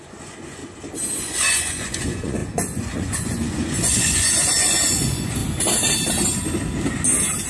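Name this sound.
freight train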